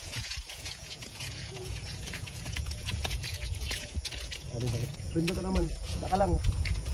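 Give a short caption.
Horse walking through tall grass and brush: irregular rustling and soft hoof steps over a low rumble.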